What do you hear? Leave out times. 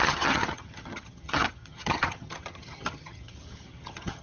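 Carded Hot Wheels packages, cardboard with plastic blisters, clacking and rustling as they are flipped through on peg hooks. Irregular clicks throughout.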